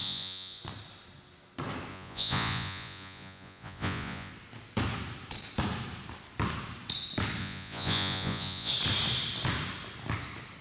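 A basketball being dribbled on a hardwood gym floor, with sharp bounces at an uneven pace that echo in the large hall. Short high squeaks of basketball sneakers on the court come between the bounces.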